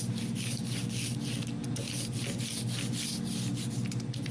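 Rubber brayer rolled rapidly back and forth through block printing ink over a contact-paper collagraph plate: a quick series of hissing, rasping strokes, several a second.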